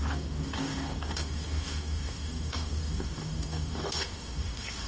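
Scattered light clicks of a small metal oil applicator touching the engine's crankcase and bearings as the transmission bearings are oiled with 30 weight motor oil. The sharpest click comes about four seconds in, over a low steady hum.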